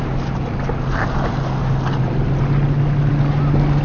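Steady low motor drone with one clear pitch that steps up slightly about two to three seconds in, over wind rushing on the microphone.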